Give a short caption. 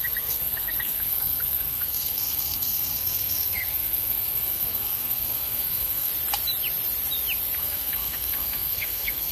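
Small woodland birds giving scattered short chirps and quick trills, over a steady high hiss and a low rumble.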